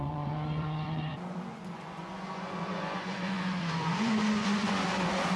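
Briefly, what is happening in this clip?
Renault Clio Sport Group N rally car's four-cylinder engine running hard at high revs along a stage.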